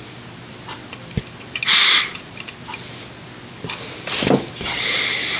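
A few sharp clicks and light scraping from small parts handled at the bench: a wire connector pushed into the laser module with needle-nose pliers, the pliers set down, and the module's metal housing turned over in the hands.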